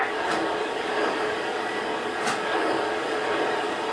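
Lionel O-gauge Southern Pacific GS-2 locomotive's onboard sound system playing its standing-idle sounds: a steady hiss with a couple of faint clicks, the engine not moving.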